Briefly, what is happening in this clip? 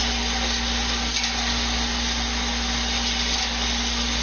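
Pouch packing machine with a vibratory bowl spoon feeder running.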